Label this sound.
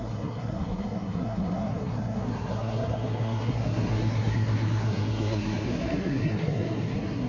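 diesel locomotive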